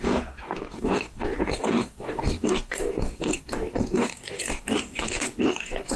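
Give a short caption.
Biting and chewing a choux cream tart: the crisp pastry shell crunching, with a few louder crunching bites among continuous chewing.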